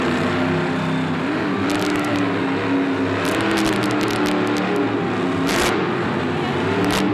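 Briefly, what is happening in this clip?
Grave Digger monster truck's supercharged V8 engine running hard at high revs while the truck balances upright on its rear wheels, the pitch wavering as the throttle is worked. There are several short noisy bursts along the way.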